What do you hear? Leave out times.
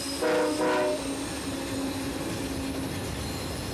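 Freight train's empty gondola cars rolling past close by: a steady heavy rumble of wheels on rail, with thin high-pitched wheel squeal coming and going.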